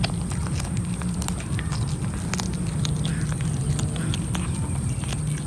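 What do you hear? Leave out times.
A cat chewing raw fish, with scattered short clicks and smacks of its teeth and mouth over a steady low hum.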